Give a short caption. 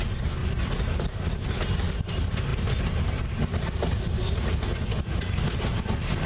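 Freight cars of a passing train rolling by close at speed: steel wheels clacking over rail joints in a steady, loud rumble, with frequent metallic clicks and rattles.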